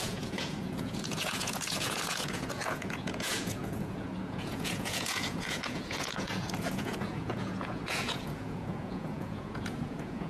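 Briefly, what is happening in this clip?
Crinkling and tearing.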